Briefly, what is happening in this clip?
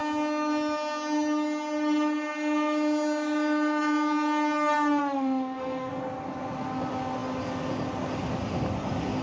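Vande Bharat Express electric trainset sounding one long, unbroken horn as it approaches at speed, growing louder.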